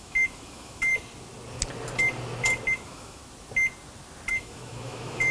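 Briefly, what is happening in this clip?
About a dozen short, single-pitched beeps from a microwave oven's keypad, one per button press at uneven intervals, as a 30-minute kitchen timer is keyed in.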